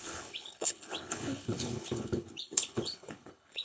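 Newly hatched chick peeping, about half a dozen short high chirps, over the rustle of the chick being handled and lifted from its box.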